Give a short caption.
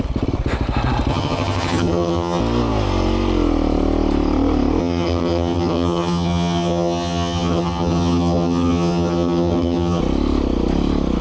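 Dirt bike engine running under constantly changing throttle, its pitch rising and falling as the revs come up and drop, with clatter and scraping from the bike working over rough trail.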